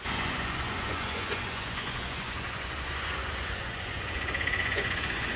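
Steady road-traffic noise with a low engine rumble.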